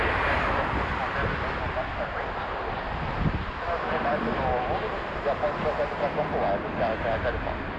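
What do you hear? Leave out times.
Steady wind noise on the microphone mixed with the distant, continuous sound of a Gulfstream G550 business jet's turbofan engines on final approach.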